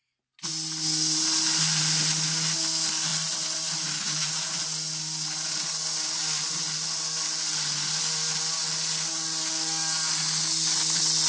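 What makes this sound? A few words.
string trimmer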